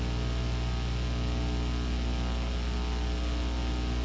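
Steady electrical mains hum, a low buzz that runs unchanged with nothing else heard over it.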